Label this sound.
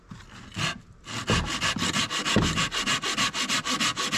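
woodworking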